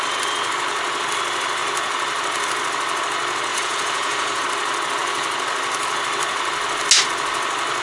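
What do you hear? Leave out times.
Film projector running, a steady mechanical whir.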